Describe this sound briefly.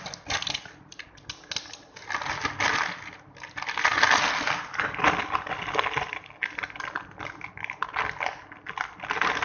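Crinkling and rustling in irregular bursts, close to the microphone.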